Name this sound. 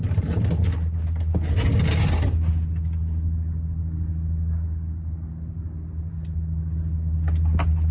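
hand tools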